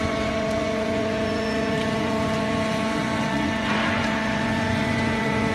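Horizontal hydraulic baler's power unit running, a steady hum-whine of several even tones, with a brief hiss about four seconds in.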